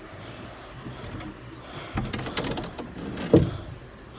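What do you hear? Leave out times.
Scattered light knocks and rustling from movement close to the microphone.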